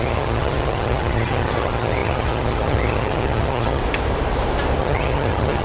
Morasko nature reserve - autumn in the forest ambience
another spot in Morasko Nature reserve. trees and wind make a mesmerizing sound in the forest. stronger gusts bring down leaves and acorns, breaking branches. some traffic from the nearby road (roland r-07 internal mics)
Poznań, Poland, 12 September 2018, 12:39